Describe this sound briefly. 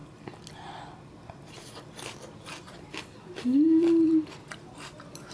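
Close-up mouth sounds of a person eating ramen noodles.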